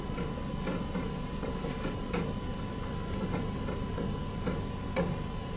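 Wooden spoon stirring a thick sauce in an aluminium pot, knocking against the pot's side in irregular light clicks. The loudest knocks come just after the start and about four and a half seconds in, over a steady hiss and a thin constant tone.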